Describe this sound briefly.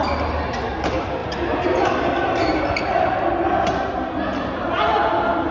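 Badminton doubles rally.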